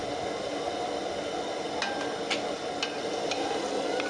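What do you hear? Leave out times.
Dough balls deep-frying in hot oil in an aluminium pot: a steady sizzle with scattered pops and clicks.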